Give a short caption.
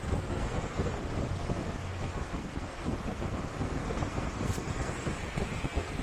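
Steady loud rushing noise with a deep rumble, air buffeting the microphone.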